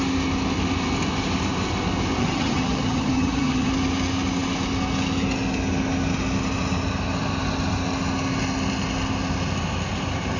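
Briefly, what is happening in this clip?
New Holland CX6.90 combine harvester running under load while harvesting maize.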